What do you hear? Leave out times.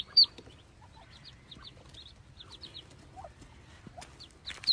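Ducklings peeping.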